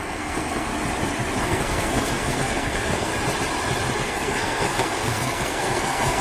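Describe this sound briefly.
ChS7 electric locomotive and its long rake of passenger carriages passing close by, with steady wheel-on-rail noise.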